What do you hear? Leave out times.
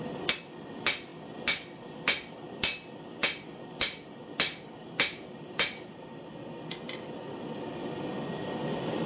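Hand hammer forging a glowing bar of tough high-carbon steel on an anvil.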